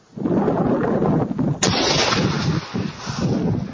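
Weapons fire aimed at a man on a riverbank: a heavy rumbling noise starts suddenly about half a second in, with one sharp crack a little before two seconds in, followed by continued loud noise.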